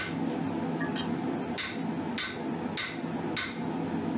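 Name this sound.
hammer on anvil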